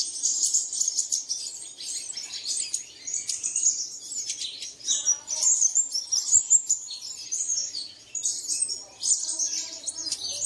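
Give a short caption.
Sunbird chirping: a fast, continuous string of short, high twittering notes with only brief gaps.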